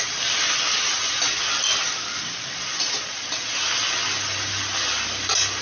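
Small prawns sizzling as they fry in hot oil in a metal kadai, stirred with a metal spatula that scrapes against the pan now and then. There is a burst of louder scrapes near the end.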